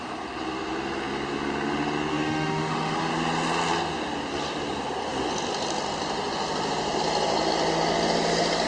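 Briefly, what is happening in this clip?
Diesel locomotive drawing an express train slowly toward the station.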